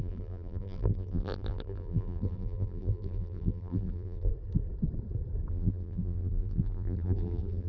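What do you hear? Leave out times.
Water sounds heard through an underwater camera.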